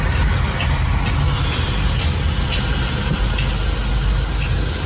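Crane truck engine running with a steady low rumble, with faint light ticks about twice a second.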